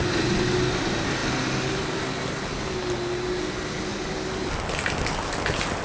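A steady droning vehicle noise, then an abrupt change about five seconds in to a rough crackling sound made of many short clicks.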